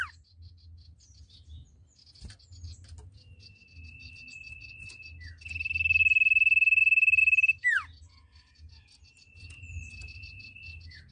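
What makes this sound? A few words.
common iora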